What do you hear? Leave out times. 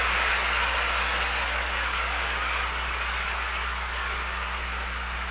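Submarine contact heard over sonar as a steady rushing hiss that slowly fades away as the contact stops cavitating and goes deep. A low steady hum runs underneath.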